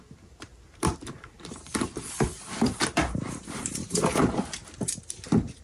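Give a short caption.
Irregular small metallic clicks and clinks as the clasps of a gold chain strap are clipped onto a leather handbag and the chain links are handled.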